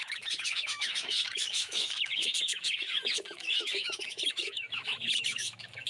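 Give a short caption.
A flock of budgerigars chattering continuously, a dense overlapping mass of quick chirps and warbles.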